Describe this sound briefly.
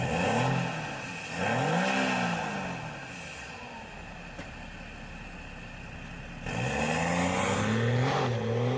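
Diesel BMW E60 5 Series engines free-revved while standing, heard at the exhaust. Several revs, each rising and falling in pitch.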